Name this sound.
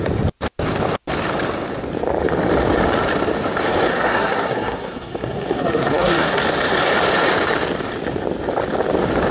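skis on snow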